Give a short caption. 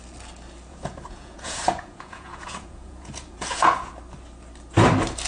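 Foil wrapper of a Panini Origins basketball card pack being torn open and crinkled, with scattered rustles and clicks of packaging and cards being handled.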